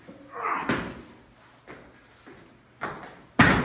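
Scuffles and thuds of bodies and feet on a padded training mat during a throw, ending with one heavy thud as a body is slammed onto the mat near the end.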